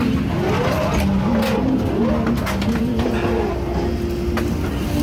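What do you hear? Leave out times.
Steady low hum of an airliner cabin's ventilation during boarding.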